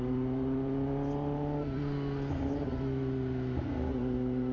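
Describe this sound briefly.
Kawasaki ZX-10R's inline-four engine through an SC-Project aftermarket exhaust, heard from the rider's seat.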